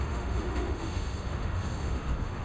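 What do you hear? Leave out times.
Railroad tank cars of a slow freight train rolling past: a steady low rumble of steel wheels on rail.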